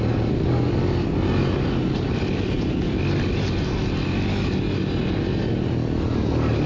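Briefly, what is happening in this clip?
Honda TRX90 quad's small single-cylinder four-stroke engine running under throttle, heard from the rider's helmet.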